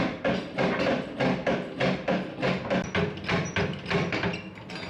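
Hydraulic scissor motorcycle lift being pumped up: a steady run of sharp metallic clanks from its pump and linkage, about three a second, easing off near the end.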